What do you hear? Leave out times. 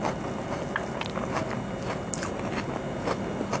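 Close-miked mouth sounds of eating chicken biryani by hand: chewing and biting soft rice, potato and chicken, with many short, sharp clicks throughout.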